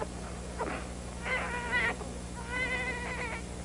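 An infant fussing faintly in a few short, high cries, the last one the longest, over a low steady hum.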